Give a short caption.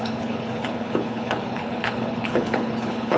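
A utensil clinking and knocking against a mixing bowl as butter is worked into the dry flour mixture for a cobbler topping.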